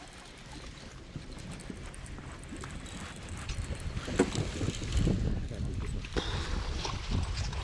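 Wind rumbling on the microphone, with scattered knocks, getting louder about halfway through.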